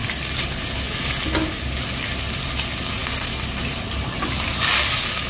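Chicken broth being poured into a hot pot of rice and sautéed onions, sizzling steadily as the liquid hits the hot pan. A louder surge of sizzling about four and a half seconds in, as a second cupful goes in.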